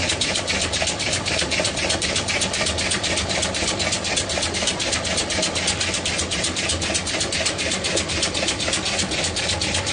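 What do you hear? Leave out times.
Homemade two-cylinder steam engine running at a steady speed, its pistons and valves beating out a fast, even rhythm of chuffs and knocks.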